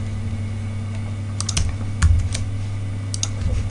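A handful of short, sharp clicks from a computer keyboard and mouse in the middle stretch, over a low steady hum.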